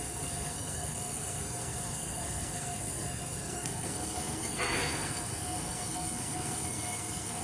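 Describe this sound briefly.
Metal-cutting band saw running steadily.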